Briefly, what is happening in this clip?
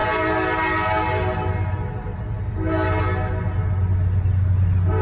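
Diesel locomotive air horn of a Norfolk Southern freight train sounding for a grade crossing.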